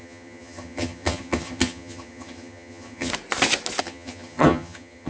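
Tarot cards being handled and laid down on a table: a scatter of light clicks and taps, with one louder knock about four seconds in.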